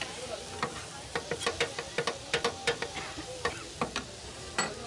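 Metal spatula clanking and scraping against a hot pan as soya egg bhurji is stirred, over a steady frying sizzle. The clanks come in a quick run through the middle, with one last sharp clank near the end, each ringing briefly.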